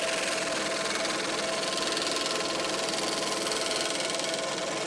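Electric scroll saw running steadily, its blade stroking up and down as it cuts a curved line through a wooden board.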